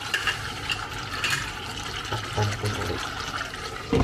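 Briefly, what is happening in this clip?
Metal ladle stirring and scraping through pork adobo simmering in its sauce in a pan, with bubbling and many small clicks.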